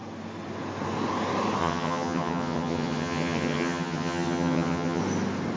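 Road traffic: a passing vehicle's engine and tyre noise swells about half a second in and stays up as a steady rush.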